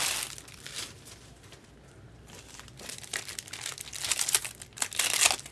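Trading-card pack wrappers crinkling and tearing as packs are ripped open by hand. It comes in short bursts near the start and again in the second half, with a quieter stretch between.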